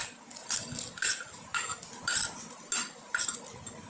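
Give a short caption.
Steel spoon clinking and scraping against a small stainless steel bowl as chopped nuts are knocked out of it.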